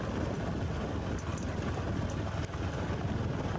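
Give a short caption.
Steady rumble and wind noise of a moving vehicle, heard from out in the open on board, with voices talking faintly over it at times.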